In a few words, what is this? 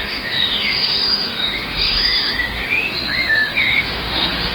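bird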